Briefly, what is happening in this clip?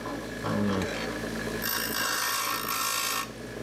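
Vevor 8-inch variable-speed bench grinder running at full speed, with a drill bit being sharpened against its wheel.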